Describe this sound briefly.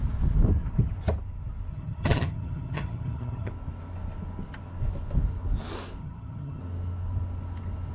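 Fishing boat's engine idling with a steady low hum. Scattered short knocks and taps sound over it.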